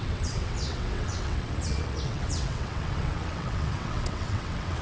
GRABACIÓN STEREO, TASCAM DR-40 REALIZADO POR: JOSÉ LUIS MANTILLA GÓMEZ
20 June, 13:25